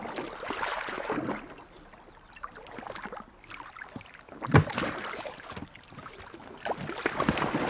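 Water splashing and sloshing beside an inflatable boat, with a single sharp knock about four and a half seconds in.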